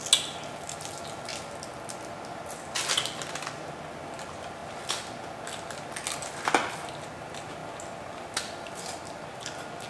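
Eating fried chicken wings, lemon pepper flats fried hard: a handful of short, scattered crunches and bites as the meat is torn from the bone and eaten, the loudest about six and a half seconds in, over a steady low room hum.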